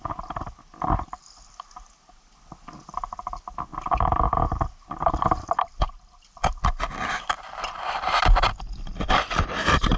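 Shallow stony stream heard underwater: rushing, gurgling water with irregular sharp clicks, knocks and scraping against the rocks, growing busier and louder in the second half.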